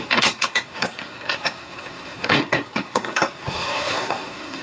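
Sailboat's wooden companionway hatch being unlocked and opened: sharp metal clicks from the padlock and hasp, and knocks of the wooden boards, in two short clusters, then a soft rubbing sound near the end.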